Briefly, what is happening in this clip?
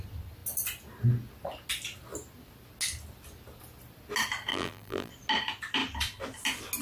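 Metal chopsticks and spoons clicking against bowls and plates during a meal, with chewing and slurping mouth sounds.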